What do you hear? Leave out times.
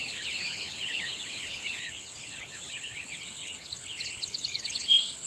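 A dense chorus of songbirds, many short chirps and trills overlapping, over a steady high-pitched buzz of insects.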